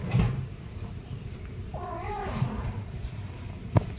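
A kitten mews once, a short wavering cry about two seconds in, with a little scuffling early on and a sharp tap near the end.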